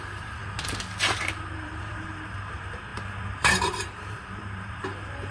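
A single sharp clink with a short ring about two-thirds of the way through, over a steady low hum, with two softer brushing noises about half a second in.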